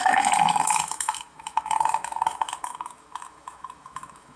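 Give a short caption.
Thick carrot-and-yogurt smoothie poured from a blender jar into a glass.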